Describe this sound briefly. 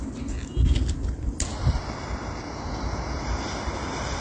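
Scattered handling clicks and knocks.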